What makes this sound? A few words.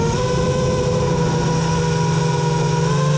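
quadcopter motors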